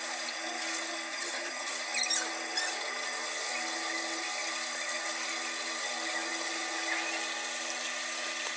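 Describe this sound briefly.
Water running from a bathtub tap, a steady rush.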